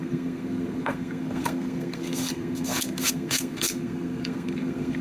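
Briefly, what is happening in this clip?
Embossing powder being worked on a sketchbook page.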